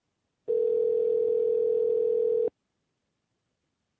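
Telephone ringback tone heard over the phone line: one steady ring tone lasting about two seconds, starting just under a second in, as the outgoing call rings at the other end.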